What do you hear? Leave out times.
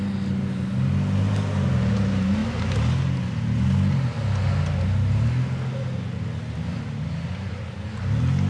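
Off-road rock buggy engine revving hard under load on a steep dirt climb, its pitch surging up and falling back again and again.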